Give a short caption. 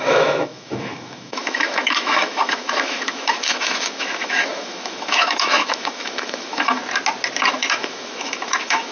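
Irregular light clicks and taps of rubber loom bands being stretched onto and pushed down the plastic pegs of a Rainbow Loom, some coming in quick clusters.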